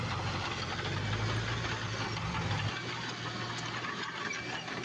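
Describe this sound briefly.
Bulldozer's diesel engine working under changing load.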